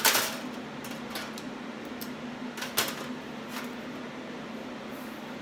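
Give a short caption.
Irregular clinks and clanks of steel.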